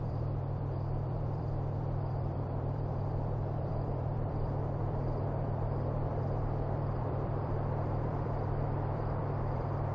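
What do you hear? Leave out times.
Steady low rumbling drone with hiss, unchanging throughout.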